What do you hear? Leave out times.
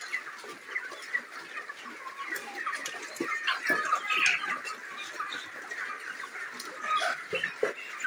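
A flock of young white broiler chickens calling continuously, many short overlapping calls blending into a steady chatter.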